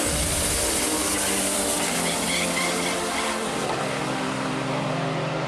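Two drag cars, a Fox-body Mustang and a Camaro, launching side by side from the starting line and accelerating hard at full throttle, their engines running loud.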